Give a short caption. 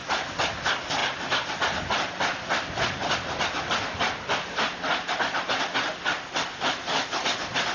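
Double-headed steam locomotives, an NSWGR 36 class 4-6-0 and a 59 class 2-8-2, working hard up a steep grade.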